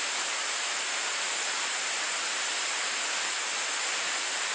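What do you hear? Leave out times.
Staged-combustion liquid rocket engine in a steady hot-fire burn, heard as an even, unbroken hissing rush with little low rumble.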